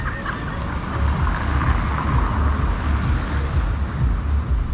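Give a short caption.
Road traffic on a wet street.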